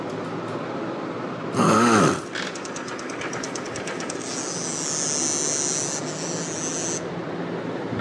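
A loud half-second sound just after one and a half seconds in sets off a sound-activated circuit, and a small vibration motor then buzzes and rattles for about five seconds before cutting off suddenly as its timer runs out.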